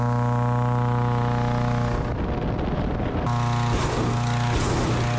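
Hot air balloon propane burner firing: a loud steady roar with a strong hum that starts abruptly about a third of half a second in. The hum breaks up into rougher noise for about a second near the middle and again just before the end.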